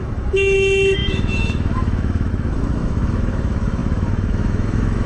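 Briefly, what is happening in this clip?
Bajaj Pulsar NS200's single-cylinder engine running at low speed in slow traffic, a steady low rumble.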